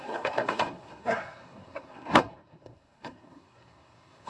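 Fiberglass side skirt knocking and scraping against a car's lower body as it is test-fitted, a quick run of knocks and clicks with the loudest knock about two seconds in, then a couple of lighter taps.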